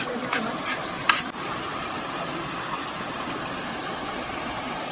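Steady rush of a small waterfall and river. A few sharp knife taps on a wooden chopping board in the first second and a half.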